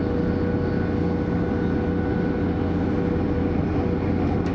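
Steady running noise inside a DB Class 641 'Walfisch' diesel railcar on the move: a dense low rumble of engine and wheels on the track, with a steady high tone held through it. There is a single short knock near the end.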